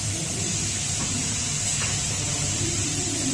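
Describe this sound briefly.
Steady hiss of rain and running water, with faint distant voices underneath.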